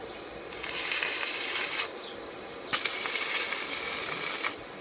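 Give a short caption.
Stick (manual arc) welding on a steel LPG tank.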